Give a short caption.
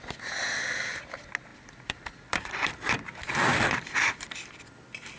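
Handling noise from a handheld camera.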